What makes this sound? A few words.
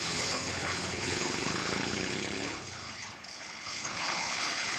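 engine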